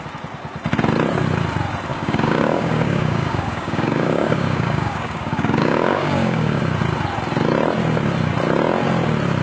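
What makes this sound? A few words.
motorcycle exhaust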